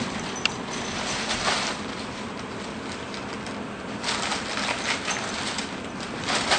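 Crumpled brown packing paper rustling and crinkling in irregular bursts as kittens tumble and burrow through it, with one sharp click about half a second in.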